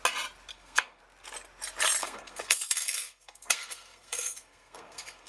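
Metal CPU-cooler mounting brackets clinking and clattering as they are handled and set down on a table, with irregular sharp clicks and some rustling of the plastic bags they came in.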